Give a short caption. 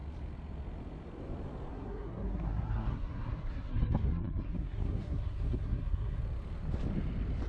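Road traffic passing, heard from a bicycle riding through city streets, with wind rumbling on the action camera's microphone.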